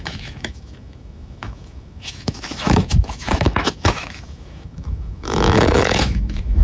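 A deck of Good Pals Chancers playing cards being handled. There are a few sharp card snaps around the middle, then a dense fluttering burst of under a second as the deck is riffled from hand to hand.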